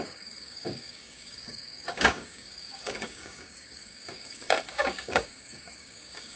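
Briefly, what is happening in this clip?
Scattered sharp knocks and taps.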